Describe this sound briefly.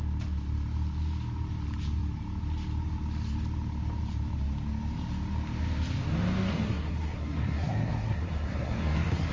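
Can-Am Maverick X3's turbocharged three-cylinder engine pulling at low revs while crawling over rocks, with a few light clicks and knocks.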